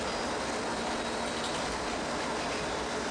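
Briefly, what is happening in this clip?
Ex-JNR KiHa 30-series diesel railcar running along the line, heard inside its driver's cab: a steady engine and running-gear rumble with a constant hum and the wheels on the rails.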